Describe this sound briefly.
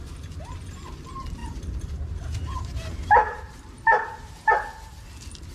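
Giant Schnauzer puppies vocalising: faint, high whimpers early on.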